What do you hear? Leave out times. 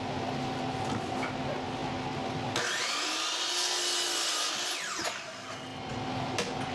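Compound miter saw running.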